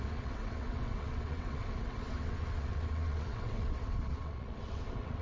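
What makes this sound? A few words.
freight train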